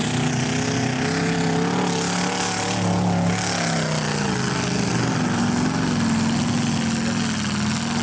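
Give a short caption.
Lifted Chevrolet S-10 Blazer on oversized mud tires driving through a mud bog, its engine revving hard and repeatedly, the pitch rising and falling as the tires spin in deep mud.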